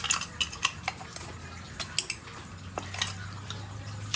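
Irregular light metallic clinks and taps of small metal parts and hand tools being handled, over a faint low steady hum.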